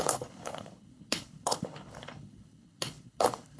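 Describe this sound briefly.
Doms white dustless chalk sticks clicking and clattering against one another as hands stir through a plastic basin full of them, in scattered sharp clicks.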